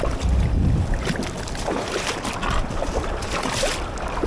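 River water lapping and splashing in the shallows, with small irregular splashes, while wind rumbles on the microphone.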